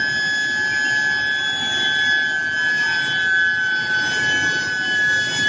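Induction coils of a billet reheating furnace giving off a steady high-pitched whine, with a couple of close tones and higher overtones, while heating red-hot steel billets, over a low rumble from the roller line.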